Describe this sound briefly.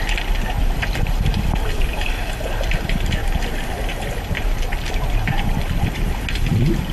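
Muffled underwater sound recorded through an action camera's waterproof housing: scattered sharp clicks over faint water noise.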